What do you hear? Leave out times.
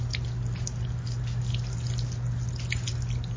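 Water being poured off the top of a tub of settled clay slurry, splashing and dripping onto the dirt in many quick small drops, over a steady low hum.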